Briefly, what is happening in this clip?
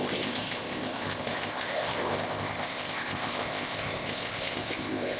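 Model LSWR tank locomotive hauling coaches on a layout: a small electric motor whirs steadily, with many small clicks from the wheels on the track.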